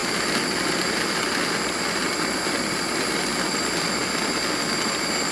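Handheld gas torch flame burning with a steady, even hiss while it heats solder into a crimped lug on a heavy battery cable.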